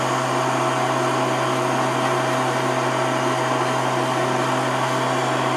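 Steady electrical hum with a faint higher tone over even hiss, unchanging throughout, with no distinct events.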